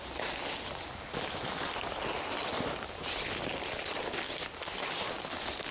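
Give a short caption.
Lightweight tent fabric and a plastic-like groundsheet rustling and crinkling as they are unfolded and spread out by hand, with frequent small crackles.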